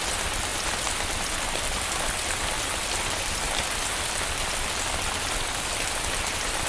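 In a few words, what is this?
rain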